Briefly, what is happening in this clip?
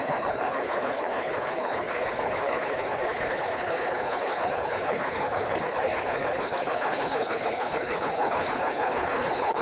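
HO-scale model train running.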